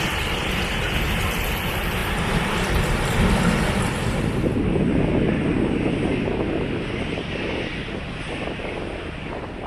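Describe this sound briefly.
Steady rushing of a small creek with wind on the microphone.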